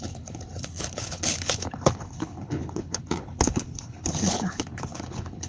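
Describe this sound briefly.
Wrapping paper crinkling and tearing as it is pulled off a gift by hand, in irregular rustles and sharp crackles.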